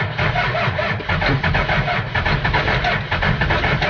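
Old truck's starter motor cranking the engine over in an even, rhythmic chug without it catching: the battery is flat.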